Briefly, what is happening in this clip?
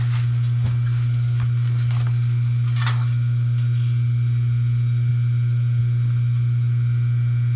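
Steady, loud electric motor hum, with a few short light clicks and taps scattered through.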